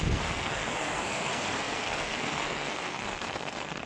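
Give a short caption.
Traditional Kerala temple fireworks barrage: a dense, unbroken crackle like heavy rain.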